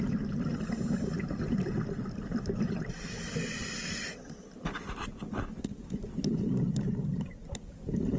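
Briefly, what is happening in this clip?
Scuba regulator breathing heard underwater: long bubbling, gurgling exhalations alternating with short hissing inhalations, about four breaths in a slow, even cycle.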